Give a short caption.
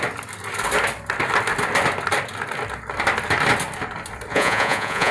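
Clams in their shells sliding and rattling out of a tipped metal bowl onto aluminium foil: a dense clatter of shell against metal and foil, coming in repeated surges.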